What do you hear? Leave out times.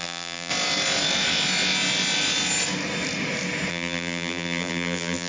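Wadkin circular dimension saw ripping a length of timber fed with a push stick.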